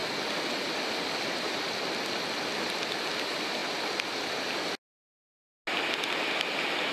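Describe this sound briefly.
Whitewater of a river standing wave rushing steadily, with no change in pitch or level.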